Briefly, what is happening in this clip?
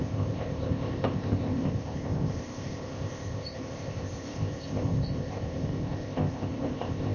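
Electric meat grinder's motor running steadily as it grinds bars of soap.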